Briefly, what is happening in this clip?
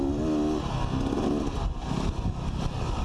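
Dirt bike engine running close under the handlebar-mounted camera while riding a rough trail, its revs rising and falling with the throttle, with knocks and rattles as the bike goes over rocks.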